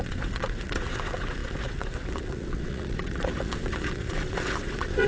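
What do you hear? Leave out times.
Heavy rain heard from a moving scooter: raindrops ticking on the helmet camera over a steady low rumble of wind and road noise.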